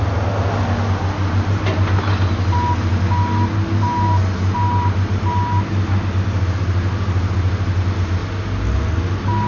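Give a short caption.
Truck engine running with a low, steady rumble while backup alarms beep at an even pace, at two slightly different pitches at different times.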